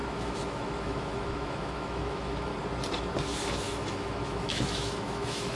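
Paper being handled on a table: cardstock pieces pressed together and slid across the page, with soft rustles and a brief tap about four and a half seconds in, over a steady hum.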